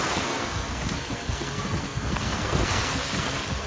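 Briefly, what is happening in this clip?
Small surf waves breaking and washing up over the sand, with wind rumbling on the microphone.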